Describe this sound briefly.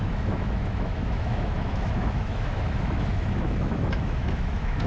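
Steady wind noise buffeting the microphone of a handlebar-mounted camera on a road bike moving at about 35 km/h, a loud, even rumble heaviest in the low end.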